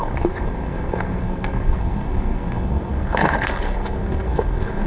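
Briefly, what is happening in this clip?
Small splashes and sloshing of a hooked smallmouth bass being brought in at the water's edge.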